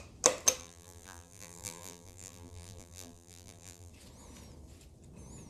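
A wrench working the 17 mm handle bolt loose on a Bosch Brute jackhammer: three sharp metal clicks in the first second, then lighter clicks and taps of metal on metal. Faint high chirps come in about two, four and five seconds in.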